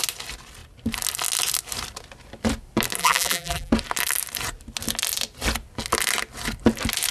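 Crunchy slime with small foam beads being pressed and kneaded by hand, giving short bursts of crunching and crackling about once a second.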